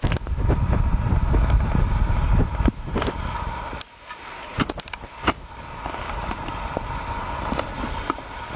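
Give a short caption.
A spade digging into forest soil and roots, with repeated scraping and knocks and heavy handling rumble.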